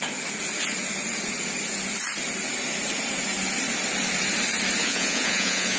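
Motorcycle engine drawing nearer: a steady low hum and noise grow gradually louder, with a short hiss about two seconds in.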